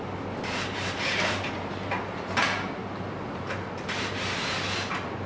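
Metal parts scraping and rubbing against the steel frame of a flat-packed wall cabinet as its rear wall-mounting bar is fitted, in several short irregular bursts.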